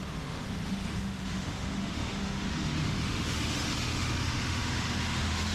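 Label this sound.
vehicle engine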